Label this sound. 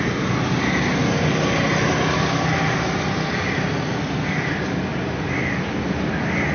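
bird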